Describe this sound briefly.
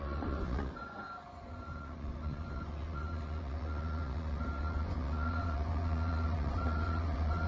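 Komatsu D85EX-15 crawler bulldozer running and driving.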